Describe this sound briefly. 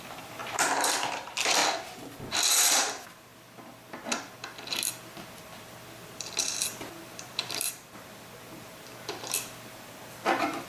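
Small metal bolts, nuts and washers clicking and clattering against a clear acrylic mounting plate and a controller circuit board as they are fitted together. The clicks and knocks come at irregular times.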